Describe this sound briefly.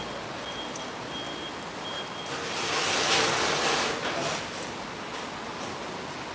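Steady outdoor ambience of a splashing water fountain and traffic noise.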